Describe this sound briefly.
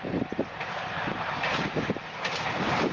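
A JR Shikoku 2000-series diesel tilting limited express approaching and passing close by. Its wheels clack over the rail joints as it comes nearer.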